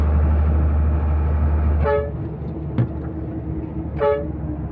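Truck horn giving two short toots about two seconds apart over the steady low drone of a HOWO tractor head's diesel engine heard from the cab. A single sharp click comes between the toots.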